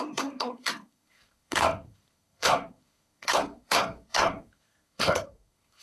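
Hand claps and foot stamps played in a body-percussion rhythm: a quick run of five claps, then two single strokes and three quicker ones. Near the end comes one more stroke with a short shouted 'hoi!'.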